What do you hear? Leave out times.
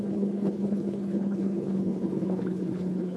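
Electric trolling motor of a bass boat humming steadily, its pitch sinking slightly as it slows. A few faint ticks are heard.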